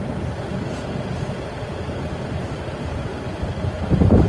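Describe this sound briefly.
Low, steady rumble of a distant diesel-hauled freight train approaching.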